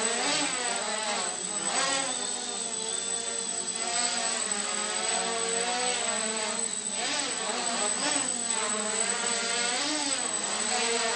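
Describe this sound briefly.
Micro quadcopter's four small 2900kv brushless motors spinning 5030 propellers, buzzing as it hovers and manoeuvres. The pitch keeps wavering up and down as the motor speeds change.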